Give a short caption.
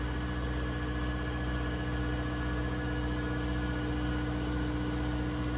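Steady drone of the boat's Volvo Penta IPS diesel engines running, heard inside the engine room: a constant hum of several held tones over a mechanical rush.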